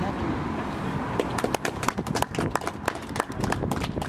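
A small crowd clapping, starting about one and a half seconds in, over a low murmur of voices.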